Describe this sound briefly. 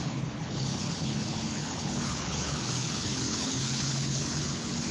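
Steady low background rumble with a hiss, of the kind heard from road traffic.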